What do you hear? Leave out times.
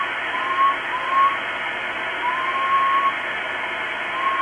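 A person whistling into a transceiver microphone in about five short whistles near one pitch, some rising slightly, over the steady hiss of the Icom IC-9700's receiver. It is a test whistle, sent up to a linear satellite to hear one's own signal come back on the downlink.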